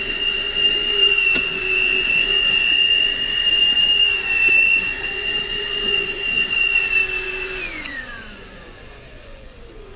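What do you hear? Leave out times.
ThisWorx 106W 12-volt handheld car vacuum running at full speed with a steady high whine as its nozzle is worked over the car's floor carpet.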